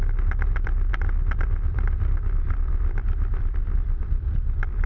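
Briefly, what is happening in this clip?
Light aircraft's piston engine and propeller running at low power while taxiing, heard from inside the cockpit: a steady low drone with scattered light clicks over it.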